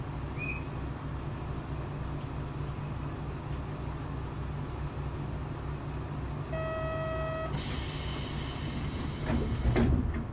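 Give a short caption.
Shimabara Railway diesel railcar idling while stopped at a station, a steady low hum.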